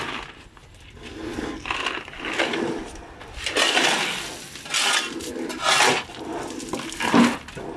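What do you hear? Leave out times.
A steel shovel repeatedly scraping into a pile of gravel and sand, with stones clattering as each scoop is tipped into plastic buckets, stroke after stroke in an uneven rhythm.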